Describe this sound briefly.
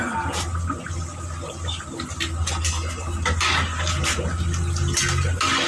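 Peyek deep-frying in oil in a metal wok, sizzling, while a steel spatula and a perforated metal skimmer scrape and clink against the wok as the crackers are turned and lifted out.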